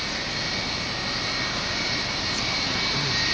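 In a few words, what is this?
jet engine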